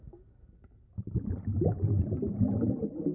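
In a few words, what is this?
rumble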